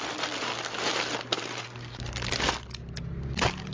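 Plastic grocery packaging crinkling and rustling as packs are handled and shifted in a cardboard box, with a low steady hum coming in about halfway through.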